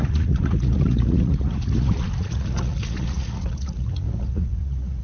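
Wind rumbling on the action-camera microphone, with a scatter of crackling splashes and knocks as a hooked bass is fought and netted beside the kayak; the splashing is busiest in the first four seconds and thins out after that.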